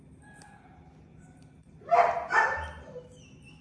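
A dog barking twice in quick succession, about two seconds in.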